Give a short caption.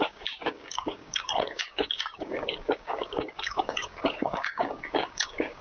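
Close-up eating sounds of a chili-sauced prawn being bitten and chewed: a rapid run of wet clicks and crunches, with a few longer wet noisy stretches.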